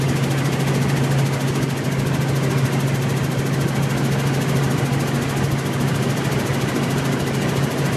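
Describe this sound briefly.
Light helicopter in flight, heard from inside the cabin: a steady drone of engine and rotor with a strong low hum and a rushing noise.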